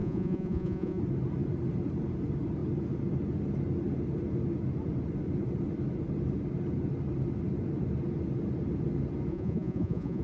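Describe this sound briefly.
Boeing 737-800 jet noise from its CFM56-7B engines: a steady, even rumble with a low hum, holding the same level throughout.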